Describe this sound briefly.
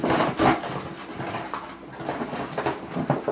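Brown paper packaging rustling and crinkling as it is pulled open and unwrapped by hand, in an irregular run of crackles.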